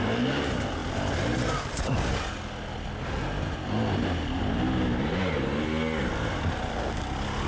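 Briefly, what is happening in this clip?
Enduro motorcycle engine revving up and down again and again as the bike is ridden through rough terrain.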